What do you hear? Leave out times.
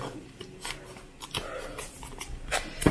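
Cardboard trading cards and a plastic wrapper being handled: scattered short rustles, scrapes and light taps as cards are shuffled and set down on the table.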